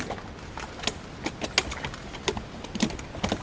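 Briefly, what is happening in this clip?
Fishing tackle and rods being handled in a small boat.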